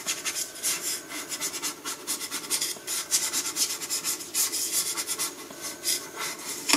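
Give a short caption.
Edge of a plastic loyalty card scraping over a thin screen protector film on a kitchen appliance's touchscreen in many short repeated strokes, pressing the film down onto the glass.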